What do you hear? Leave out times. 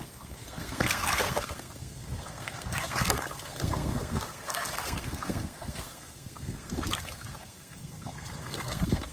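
Wind rumbling on the microphone outdoors, broken by irregular short rustling and splashing noises.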